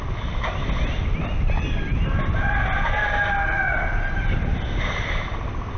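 A bird calling: a few short chirps, then one drawn-out call about two and a half seconds in that lasts about a second and a half, over a low wind rumble on the microphone.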